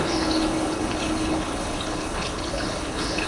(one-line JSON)
{"title": "Balkon, Mittergasse, Aich, Österreich - Balkonaufnahme morgens", "date": "2020-04-30 08:24:00", "description": "Ortsrandlage, Vögel, Wasser, Straße: B320, Solar-Wühltiervertreiber, H1n Zoom Handy Recorder, XY", "latitude": "47.42", "longitude": "13.82", "altitude": "703", "timezone": "Europe/Vienna"}